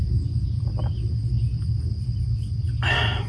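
A man drinking from a ready-to-drink coffee can in a few faint gulps, over a steady low rumble and a constant high insect-like drone. A short breathy exhale comes near the end as he lowers the can.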